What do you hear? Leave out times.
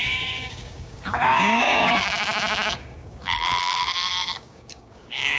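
A flock of Zwartbles lambs bleating again and again, the calls often overlapping.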